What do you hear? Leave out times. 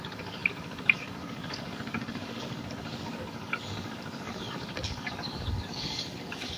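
Fishing net being hauled by hand into a wooden boat.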